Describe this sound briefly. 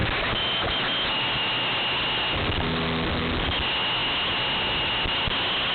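Steady hiss from an airband radio receiver on an open channel between transmissions.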